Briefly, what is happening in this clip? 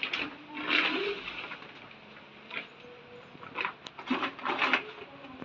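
A plastic carrier bag and a woven plastic sack rustling and crinkling as they are handled and opened, in irregular bursts.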